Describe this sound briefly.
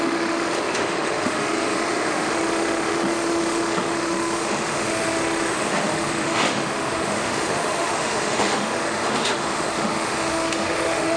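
Caterpillar 215 excavator's diesel engine running steadily, heard close up from on top of the machine as it works the boom and bucket.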